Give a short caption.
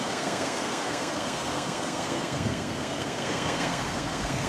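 A steady rush of churning water from a container ship's propeller wash and wake.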